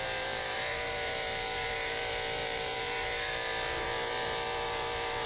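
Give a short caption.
Corded electric dog-grooming clippers running with a steady, unbroken hum as they shave down a dog's matted coat.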